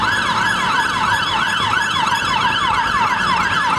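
Ambulance siren on a fast yelp, its pitch sweeping up and down about four times a second without a break.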